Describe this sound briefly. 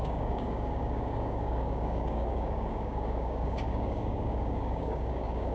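Steady low rumble of a fishing boat's engine running while the boat holds position for bottom fishing.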